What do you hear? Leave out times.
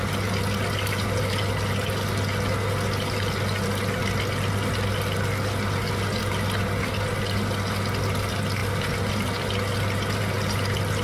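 Spring rolls deep-frying in hot oil: a steady sizzle with continual small crackles from the bubbling oil, over a low steady hum.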